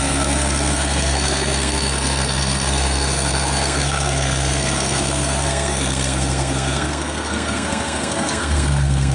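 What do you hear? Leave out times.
Caterpillar D6D crawler dozer's diesel engine running steadily while the dozer pushes wet clay.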